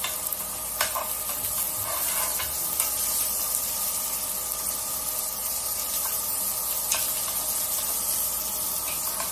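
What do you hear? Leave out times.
Hanwoo beef sizzling steadily on a hot griddle plate, with a few sharp metal clicks from the tongs and scissors as the meat is cut and turned.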